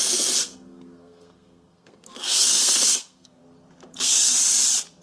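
Cordless drill-driver running in three short bursts of under a second each, backing out screws that hold the generator's socket panel.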